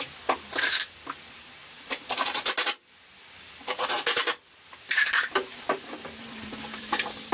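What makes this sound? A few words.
cordless drill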